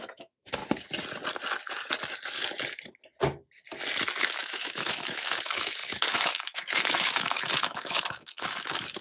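White tissue paper crinkling and rustling as hands unwrap a Beyblade spinning top from it. The crinkling comes in two long stretches, broken a little over two and a half seconds in by a brief pause and one sharp crackle.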